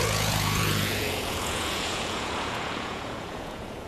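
Cessna 120 light single-engine propeller plane flying past low: the engine-and-propeller drone is loudest in the first second, its pitch drops as the plane goes by, and then it fades away.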